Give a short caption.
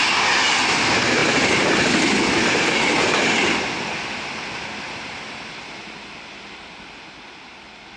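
Electric passenger train passing at high speed.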